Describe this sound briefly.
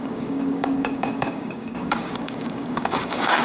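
Wire whisk clinking against a glass mixing bowl in scattered taps as the batter is stirred. Later, flour goes into a fine mesh sieve and the sieve is tapped in a fast, even run of ticks to sift it into the bowl.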